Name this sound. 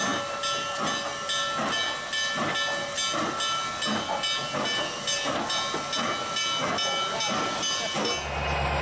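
locomotive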